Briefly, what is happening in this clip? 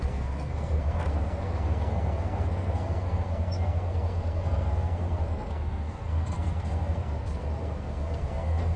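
Heavy diesel earthmoving machinery running continuously with a deep rumble that rises and eases with the load, with a few faint knocks.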